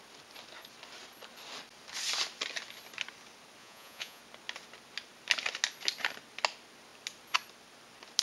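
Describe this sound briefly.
Plastic puzzle pieces clicking and knocking as they are handled and set down on a wooden table.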